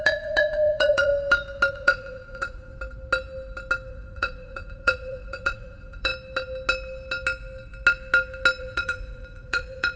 wasserorchester, tauch chime
H2Orchester des Mobilen Musik Museums - Instrument Tauch Chime - temporärer Standort - VW Autostadt
weitere Informationen unter